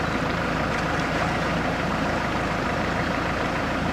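Steady running of a Land Rover Defender 110's engine, idling while the vehicle sits wedged on a rock midstream.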